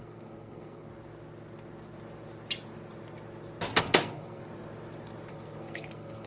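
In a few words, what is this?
frying pan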